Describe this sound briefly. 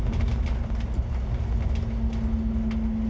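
Bus running slowly, heard from inside the upper deck: a low engine and road rumble with a steady droning hum and frequent light rattles and clicks from the body.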